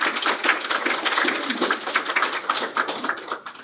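Audience applauding, a dense patter of many hands clapping that thins out and fades near the end.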